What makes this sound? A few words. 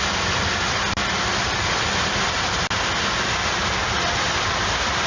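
aquarium water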